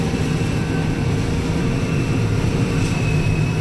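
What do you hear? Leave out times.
Combine harvester cutting soybeans, heard from inside the cab: a steady engine and machinery drone with a faint high whine that comes and goes.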